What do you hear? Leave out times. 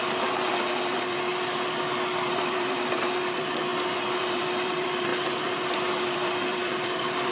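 Electric hand mixer on its stand running steadily at one speed, its beaters whipping eggs in a stainless steel bowl until foamy: a constant motor drone with one steady tone.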